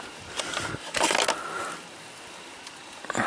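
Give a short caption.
Paper shooting target crinkling and rustling as it is handled, in a few short bursts with sharp crackles between quiet stretches.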